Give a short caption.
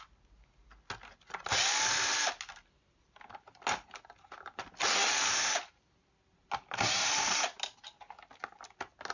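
Cordless drill-driver undoing screws in short runs.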